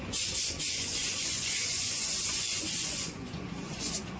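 Nylon fishing net rustling as it is pulled out of its bundle and stretched by hand: a steady high rustle with a few louder swishes about half a second in, easing off a little after three seconds.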